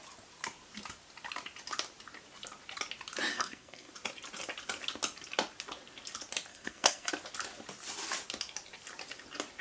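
Dog chewing a dried beef-gullet chew: quick, irregular crunches and clicks.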